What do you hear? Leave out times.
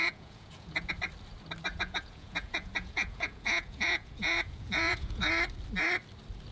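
Hand-blown duck call imitating a hen mallard.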